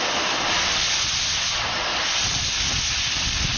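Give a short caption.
Oxy-acetylene cutting torch hissing steadily as it cuts into a cast steel auger pilot bit.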